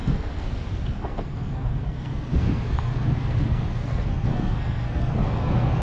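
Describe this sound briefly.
Toyota Tacoma pickup's engine running at low speed with a steady low hum as the truck creeps off over rough dirt track, with wind buffeting the microphone and a few light clicks.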